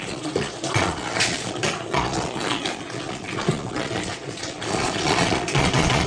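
Wooden spoon stirring thick, wet plantain porridge in a stainless steel pot, with a quick run of five or six loud knocks about five and a half seconds in.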